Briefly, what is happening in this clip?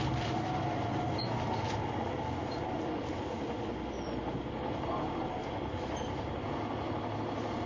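Interior of a 2004 Neoplan AN459 articulated transit bus under way, its Caterpillar C9 ACERT diesel driving through a ZF Ecomat automatic gearbox.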